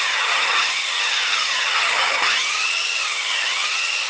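Handheld electric belt sander running on a wooden parquet block, its motor whine dipping and rising again several times as it works the wood.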